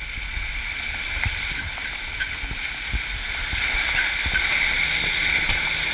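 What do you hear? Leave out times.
4x4 driving along a rutted, muddy dirt trail: a steady low rumble of engine and tyres with wind noise, and a few sharp knocks as it jolts over the ruts.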